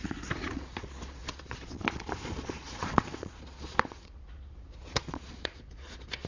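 Paper instruction sheet rustling and crackling as it is handled and unfolded, with scattered sharp ticks of the paper against the fingers.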